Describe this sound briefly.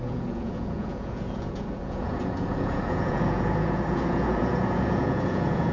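Scania double-decker bus engine and drivetrain heard from inside the lower deck while driving, the engine note rising and falling as it changes gear.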